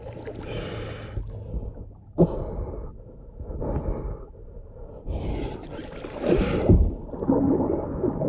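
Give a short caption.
A kayaker breathing hard.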